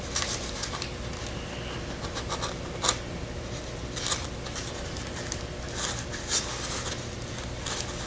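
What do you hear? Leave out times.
Clear packing tape being pressed and rubbed down onto a foam mold with the fingers: faint, scattered scratching and crinkling with a few short ticks.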